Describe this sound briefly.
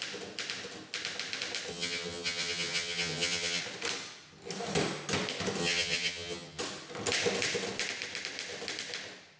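1911 Underwood No. 5 standard typewriter being typed on fast: a rapid clatter of typebars striking the platen, broken by a few brief pauses.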